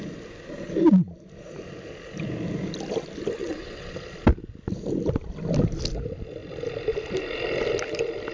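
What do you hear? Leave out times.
Underwater sound picked up by a camera below the surface: water gurgling and rushing over the housing over a steady hum.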